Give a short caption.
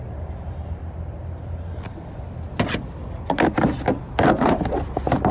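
Plastic underhood fuse box cover on a 2003–2006 Chevy Silverado being handled and pressed into place.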